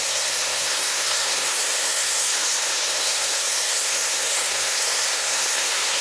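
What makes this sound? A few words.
steam locomotive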